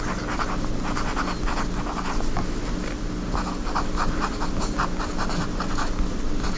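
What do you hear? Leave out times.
Fountain pen nib (Sailor 1911S, zoom nib) scratching across Clairefontaine paper as words are handwritten, in short stop-start runs of strokes with brief pauses between words. The writer feels the pen is writing somewhat dry.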